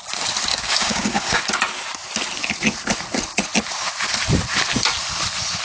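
Irregular knocks and taps of a knife and fish on a cutting board during the filleting of a whitefish, with sharp knocks about one and a half seconds in and again past the middle.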